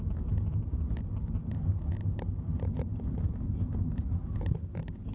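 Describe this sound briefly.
Cabin noise inside a BMW 118d four-cylinder turbodiesel hatchback driven hard through a corner: a steady low engine and road rumble with many short knocks and rattles.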